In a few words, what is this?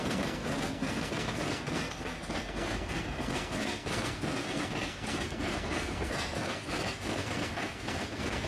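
freight train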